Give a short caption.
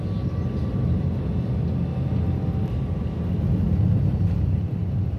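Steady low rumble of a car on the move, heard from inside the cabin: engine and tyre noise.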